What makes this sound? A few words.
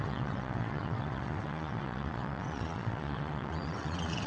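ambient noise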